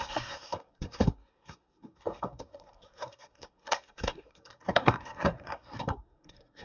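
Cardboard box and clear plastic blister tray being handled and opened: an irregular run of short crinkles, clicks and scrapes.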